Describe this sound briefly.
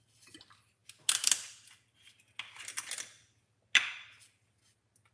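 Kitchen utensils and containers clinking and rattling.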